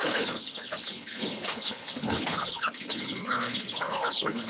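Chickens clucking and calling, with many short high falling calls repeating throughout.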